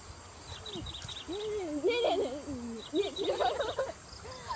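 Young women's voices exclaiming and chattering in short bursts, loudest in the middle, over insects chirping in brief repeated trills.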